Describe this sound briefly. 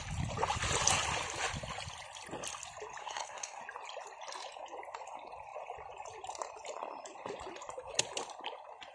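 Water trickling steadily.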